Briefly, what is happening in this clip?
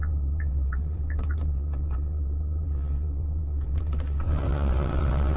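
2016 Kia Sportage head unit beeping as its touchscreen and buttons are pressed.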